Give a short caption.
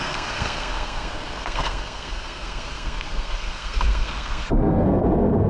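Whitewater of a creek rapid rushing around the kayak.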